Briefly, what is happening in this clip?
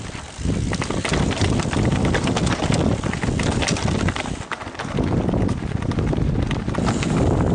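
Wind buffeting the microphone while a mountain bike rides over rough trail ground, with many sharp clicks and rattles from the bike and tyres.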